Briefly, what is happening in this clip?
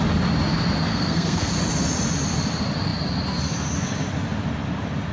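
Freight train of covered grain hopper cars rolling past with a steady rumble of steel wheels on rail.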